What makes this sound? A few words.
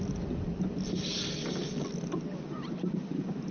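kayak hull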